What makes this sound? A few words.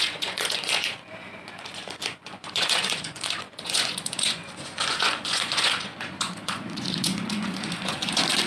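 plastic wrapping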